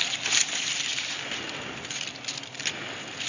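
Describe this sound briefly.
Leaves rustling and crackling as they scrape against the phone close to its microphone, in two bouts.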